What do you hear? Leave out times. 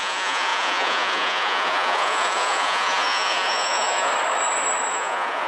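City traffic and road noise heard from a moving car.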